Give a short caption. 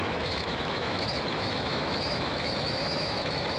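Steady road and engine noise of a car driving, heard from inside the car.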